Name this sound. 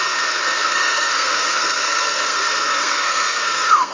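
vacuum cleaner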